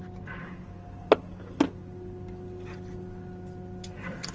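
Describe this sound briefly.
Trading cards and pack wrappers being handled.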